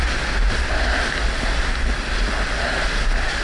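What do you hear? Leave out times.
Water rushing and splashing past an 8 ft single-fin longboard riding a small breaking wave, with the whitewater hissing alongside and a steady low rumble of wind buffeting the GoPro microphone.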